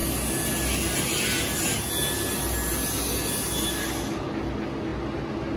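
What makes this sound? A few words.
nail grinder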